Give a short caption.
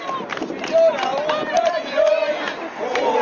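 Crowd of marchers shouting and chanting together, with scattered handclaps.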